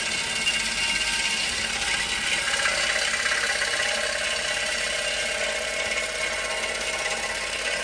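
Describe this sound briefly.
Hydraulic hammer on a Cat 308 mini excavator driving a manta ray earth anchor's driving rod into the ground: a loud, steady, rapid hammering over the excavator's engine under load.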